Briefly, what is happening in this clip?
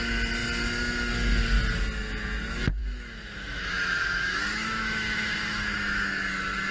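Ski-Doo Expedition Sport 550F snowmobile's fan-cooled two-stroke twin running under way, its revs rising and falling as the throttle is worked.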